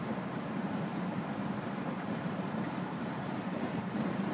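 Steady road noise of a car driving along a highway, heard from inside the cabin: an even low drone of tyres and engine with no changes.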